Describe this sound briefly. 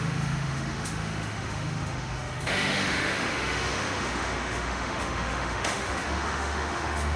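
Steady low rumble and noise of a moving vehicle.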